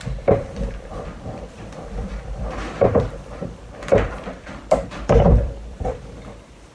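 A clothes iron pushed back and forth over fabric on a small tabletop ironing board, a soft rubbing broken by about five dull knocks as the iron is moved about and stood on the wooden table; the loudest knock comes a little past halfway.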